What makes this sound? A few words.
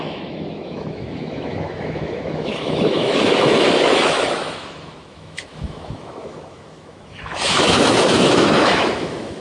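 surf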